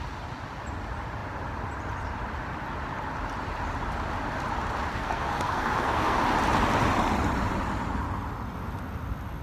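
An SUV driving past on an asphalt street, its noise swelling as it approaches, loudest about six and a half seconds in, then fading away.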